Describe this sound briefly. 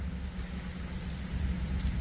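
Steady rain during a thunderstorm, with scattered drops ticking close by over a continuous low rumble.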